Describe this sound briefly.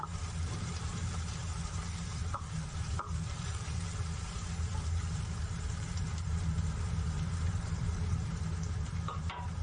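Chopped onions sizzling steadily as they fry in oil in a steel pan, browning, with a spatula scraping and knocking against the pan now and then as they are stirred, over a steady low hum.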